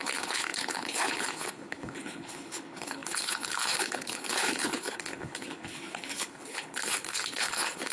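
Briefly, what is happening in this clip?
Trading-card pack wrappers crinkling and tearing as packs are ripped open by hand, in repeated irregular bursts.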